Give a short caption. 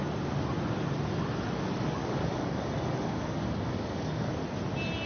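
Steady noise of city traffic, motorbikes and cars.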